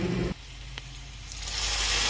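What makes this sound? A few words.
frying food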